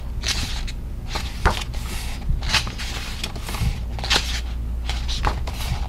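Pages of a glossy photobook being turned by hand, a short papery swish and rustle with each page, repeatedly at an irregular pace.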